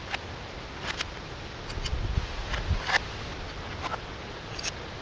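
Scattered sharp clicks and clinks of broken plastic casing and glass pieces from a smashed CRT television being sifted by hand, over a steady hiss, with a low rumble about two to three seconds in.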